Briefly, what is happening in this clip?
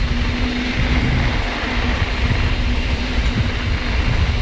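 Trek Roscoe 8 hardtail mountain bike being ridden down a dirt trail: the tyres rumble and the bike rattles over the ground, mixed with wind rushing over the camera microphone.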